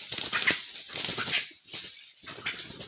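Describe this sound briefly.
Junglefowl clucking and cackling.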